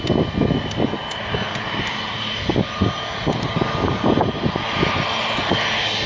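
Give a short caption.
de Havilland Canada DHC-6 Twin Otter's two PT6A turboprop engines on approach: a steady high whine that grows louder as the aircraft comes in and passes low.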